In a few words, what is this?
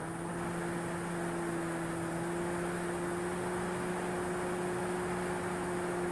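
model airplane motor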